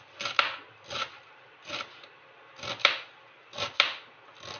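Kitchen knife finely chopping radish leaves and stems on a cutting board: unhurried strokes, about seven in five seconds, each ending in a sharp knock of the blade on the board.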